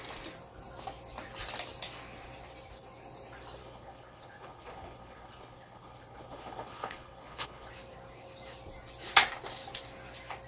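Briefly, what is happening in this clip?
A puppy working a plastic treat-puzzle toy with its nose: scattered light plastic clicks and knocks as the blue cylinders are pushed and turned on their frame.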